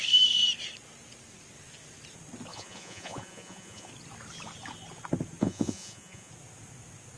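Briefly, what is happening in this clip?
Paddling a kayak: paddle strokes through the water over a steady low rumble.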